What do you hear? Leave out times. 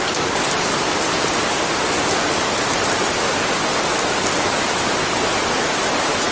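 Steady rainfall, an even, unbroken hiss of rain.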